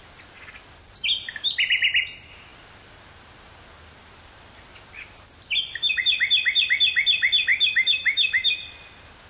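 Common nightingale singing: a short phrase of rapid varied notes, a pause of a few seconds, then a longer phrase building into a fast series of about four repeated notes a second. A steady faint hiss runs underneath.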